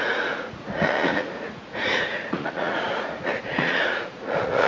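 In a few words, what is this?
breathing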